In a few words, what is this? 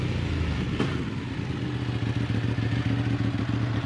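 engine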